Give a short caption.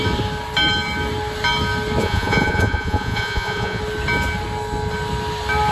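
U.S. Sugar steam locomotive No. 148, a 4-6-2, moving slowly and hissing steam.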